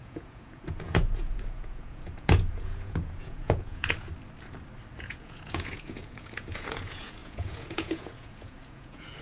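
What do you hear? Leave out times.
Plastic shrink wrap being torn and crumpled off a sealed trading-card box.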